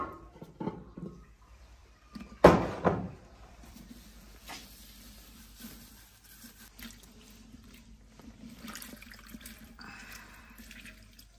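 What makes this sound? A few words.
pickle jar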